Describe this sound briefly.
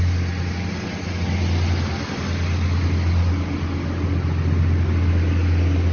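Irish Rail Class 22000 diesel railcars running along a station platform.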